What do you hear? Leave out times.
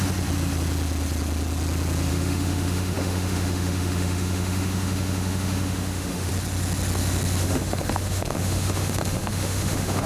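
Chevrolet 350 small-block V8 running in a 1979 Blazer.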